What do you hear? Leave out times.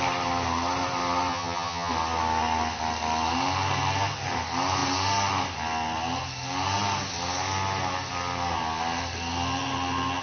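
Small engine of a motorised cutting machine running under load.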